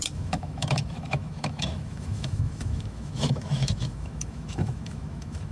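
Flathead screwdriver prying a shifter bushing off the stock shifter linkage of a Mazdaspeed 3: irregular metallic clicks, taps and scrapes as the tool works against the shifter base, over a low steady hum.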